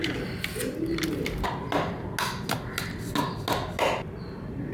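Hands handling a plastic instant-noodle packet and small plastic spice jars: soft crinkling of the packet, then about seven sharp clicks and knocks of the jars in the hands over roughly two seconds.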